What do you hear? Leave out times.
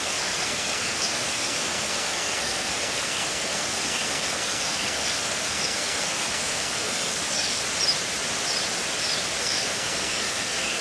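Steady rush of a waterfall pouring into a rock pool. Short, high bird chirps come and go over it.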